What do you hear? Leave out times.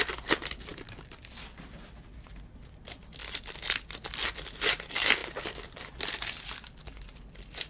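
Foil wrappers of Panini Select Basketball trading-card packs crinkling and tearing as the packs are ripped open by hand, in irregular bursts.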